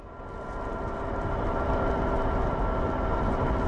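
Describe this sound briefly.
Inline-four motorcycle engine running at road speed.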